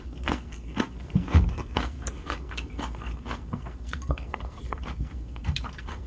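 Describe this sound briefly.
Close-miked eating of spicy sundae-gukbap with kimchi and kkakdugi.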